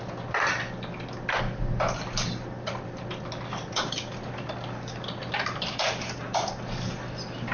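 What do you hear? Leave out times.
Irregular clicks of a computer mouse as a PDF is paged through, about fifteen sharp clicks spaced unevenly, over a faint steady room hum.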